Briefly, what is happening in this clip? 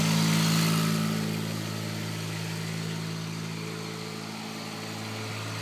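Small diesel engine of a Bobcat 316 micro excavator running steadily.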